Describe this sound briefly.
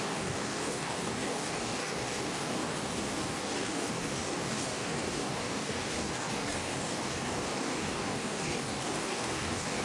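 Steady rushing, hissing water noise.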